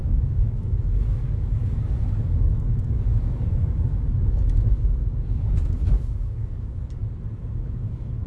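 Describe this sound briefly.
Car driving at low speed, its steady low road and engine rumble heard from inside the cabin.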